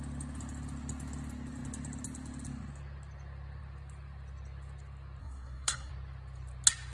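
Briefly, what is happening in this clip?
Lawn mower engine running steadily.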